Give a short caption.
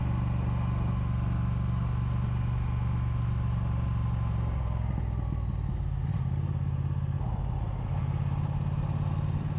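Triumph motorcycle engine running while under way, with wind noise on the microphone.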